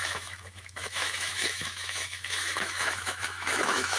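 Plastic bubble wrap crinkling and crackling as it is pulled off a glass jar by hand, in irregular rustles with a louder crackle near the end.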